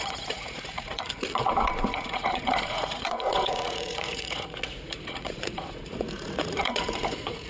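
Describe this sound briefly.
Road bicycle setting off from a stop and picking up speed, heard from a handlebar-mounted camera. Scattered clicks and knocks come first.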